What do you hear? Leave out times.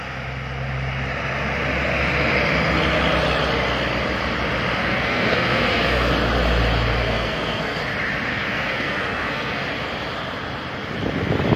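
Road traffic going by: vehicle engines passing, their pitch gliding as they go.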